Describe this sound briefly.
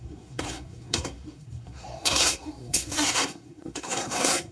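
Metal spoon stirring a thick gravy of stuffed pointed gourds in a honeycomb-textured steel kadhai, scraping and knocking against the pan in repeated strokes.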